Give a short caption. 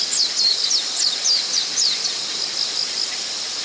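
Outdoor insect chorus: a steady high-pitched shrill of singing insects.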